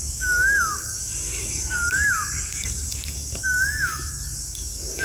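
A bird repeating a short whistled note that rises and then falls, four times at even intervals of under two seconds, over a steady high-pitched hiss; a few sharp clicks come in the middle.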